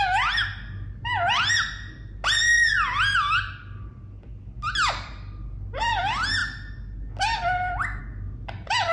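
Indian ringneck parakeet calling: seven short, clear whistle-like calls, each swooping up and down in pitch, about a second apart, with a longer pause in the middle.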